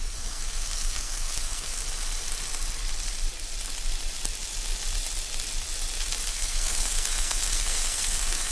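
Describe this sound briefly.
Diced bacon sizzling steadily in a frying pan on a portable butane gas camp stove.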